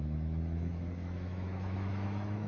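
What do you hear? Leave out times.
Semi-truck tractor's diesel engine pulling hard.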